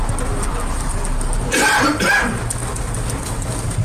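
Steady low rumble of background room noise, with a short voice-like sound or cough about two seconds in.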